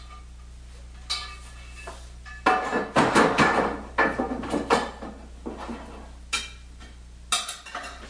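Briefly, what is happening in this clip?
Aluminium extrusion and metal fittings clinking and knocking while a set screw is loosened and the extrusion is worked into the table's slot.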